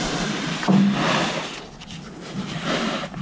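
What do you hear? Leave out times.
Soft rustling and scraping of a person squeezing through a narrow gap between stone blocks, clothing and hands rubbing against the rock, in several short bursts.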